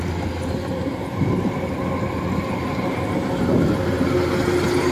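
Kubota DC-105X rice combine harvester running under load, its diesel engine and threshing drum making a steady mechanical drone as it cuts and threshes flattened (lodged) rice, growing slightly louder toward the end.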